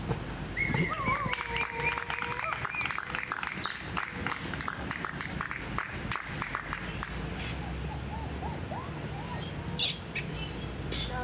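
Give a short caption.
Open-air ambience.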